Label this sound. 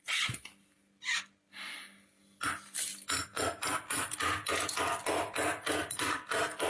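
frost scraping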